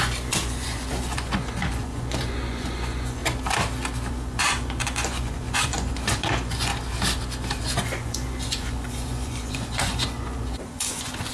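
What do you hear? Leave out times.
Plastic CD loading mechanism being handled and seated into a sheet-metal CD player chassis: irregular clicks and knocks of plastic against metal.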